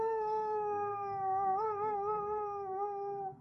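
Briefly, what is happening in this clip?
Gray wolf howling.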